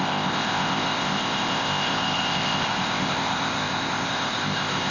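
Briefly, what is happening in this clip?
EF64 1000-series electric locomotive standing with its equipment blowers running, a steady hum and hiss.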